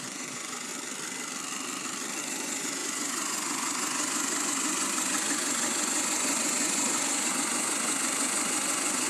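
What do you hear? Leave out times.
Nissan YD25DDTi 2.5-litre four-cylinder diesel engine, converted to a mechanical injection pump, running steadily at idle.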